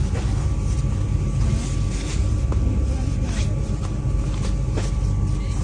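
Steady low rumble of indoor shop background noise with a faint steady hum, broken by a few soft rustles and clicks as cloth tote bags are handled.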